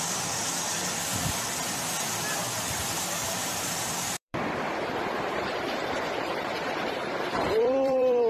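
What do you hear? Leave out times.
Muddy floodwater rushing through streets, a steady noisy torrent, heard in three separate recordings broken by two brief cuts.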